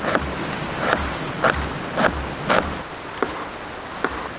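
Large knife chopping a red onion on a plastic cutting board: sharp knocks of the blade hitting the board, about two a second, then a few slower strokes near the end.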